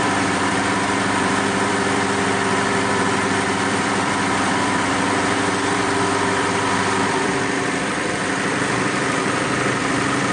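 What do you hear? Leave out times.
Diesel injection pump test bench running steadily, its drive spinning a 6D16 injection pump with a dense machine hum of several steady tones.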